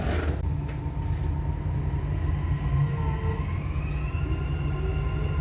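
Dubai Metro driverless train running through a tunnel, heard from inside the front car: a steady low rumble under a whine from the electric traction motors that rises in pitch about two seconds in as the train gathers speed.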